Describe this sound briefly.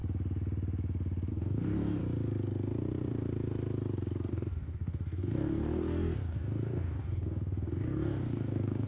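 Single-cylinder four-stroke engine of a Honda TRX450R quad under way. Its pitch rises and falls again and again as the throttle is opened and closed, with short sharp drops between pulls.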